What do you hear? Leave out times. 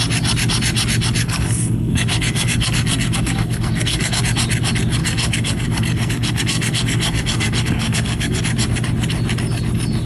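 Metal bottle opener scraping the coating off a paper scratch-off lottery ticket in fast, even strokes.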